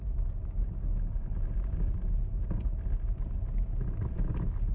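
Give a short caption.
A car driving on snowy, slushy streets, heard from inside the cabin.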